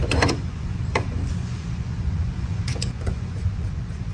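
A handful of separate light clicks as a 7/16 wrench turns a nylock nut tight on the bolt holding a bimini-top mounting bracket to the pontoon railing, over a steady low hum.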